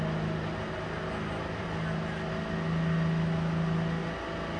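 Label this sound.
tractor engine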